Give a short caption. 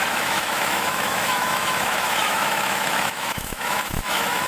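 Table saw running while a bandsaw blade is sharpened on it, a steady high grinding hiss.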